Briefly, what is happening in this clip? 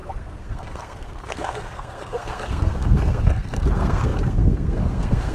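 Wind buffeting the microphone: a loud, steady rumbling noise heaviest in the low end.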